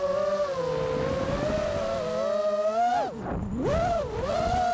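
FPV quadcopter's brushless motors and propellers whining, picked up by the onboard camera. The pitch wavers with throttle, then dips steeply and climbs back a little past three seconds, and dips again just after four, with a low rumble of wind underneath.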